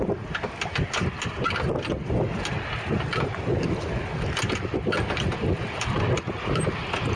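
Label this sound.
floatplane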